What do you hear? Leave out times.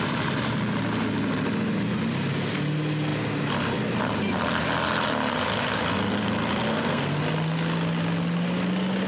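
Off-road vehicle engines revving under load in deep mud, their pitch rising and falling.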